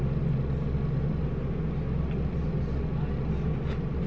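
Steady low background hum, with a faint click near the end.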